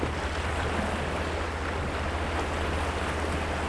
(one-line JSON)
{"title": "Boulevard Vaufleury, Granville, France - 018 AMB GRANVILLE POINTE DU ROC MER LOIN OISEAUX BATEAUX MIX PRE 6 HAUN MBP 603 CARDIO ST AB", "date": "2021-05-28 11:43:00", "latitude": "48.83", "longitude": "-1.61", "altitude": "7", "timezone": "Europe/Paris"}